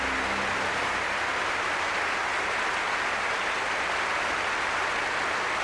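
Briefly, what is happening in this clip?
Large concert audience applauding steadily.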